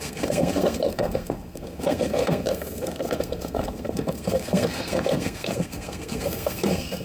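Irregular light tapping, clicking and scratching of a plastic fashion doll being pushed about inside a plastic toy car, with a few sharper knocks, one about two and a half seconds in and two near the end.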